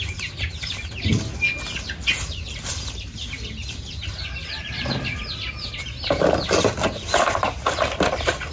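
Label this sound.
broom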